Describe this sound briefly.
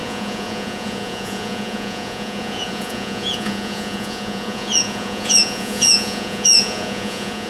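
Newly hatched Japanese quail chicks peeping.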